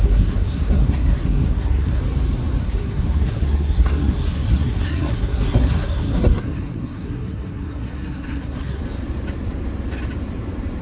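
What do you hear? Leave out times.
A 4x4 SUV crawling along a dirt trail.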